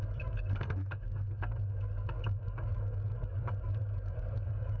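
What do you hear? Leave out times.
Onboard a gravity-powered soapbox car running downhill on asphalt, with no engine: a steady low rumble of hard wheels on the road and wind on the microphone.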